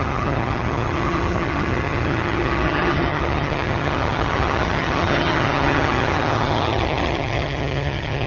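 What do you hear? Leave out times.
Belarus 820 tractor's four-cylinder diesel engine running steadily while pulling a mounted plough, its note shifting in pitch a few times as the load changes.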